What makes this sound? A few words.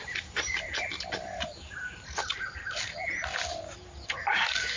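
bird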